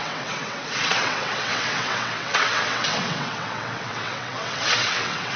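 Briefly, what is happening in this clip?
Ice hockey play heard in a rink: skate blades scraping and carving on the ice in short hissing surges, several times, with a couple of sharp knocks, over the hall's echoing background.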